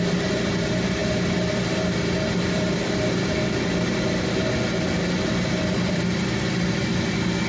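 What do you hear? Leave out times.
Mytee portable carpet extractor's vacuum motors running steadily while a Trex rotary extraction wand spins and extracts on the carpet: an even rushing hum with a few constant tones that does not change.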